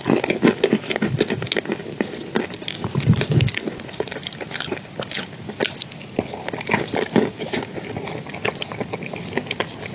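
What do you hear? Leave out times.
Close-up eating of a shortbread biscuit topped with cream and chocolate spread.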